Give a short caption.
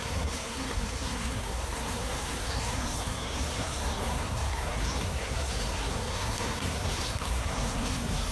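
Honeybees buzzing faintly and steadily as clusters of them crowd the landing boards of small wooden hive boxes.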